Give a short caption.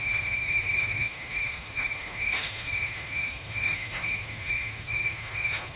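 Insects droning steadily at a high pitch.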